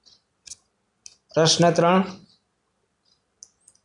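A few faint clicks and one short spoken phrase from the narrator, lasting under a second and starting about one and a half seconds in, with near silence around them.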